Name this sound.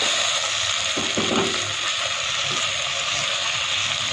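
frying chicken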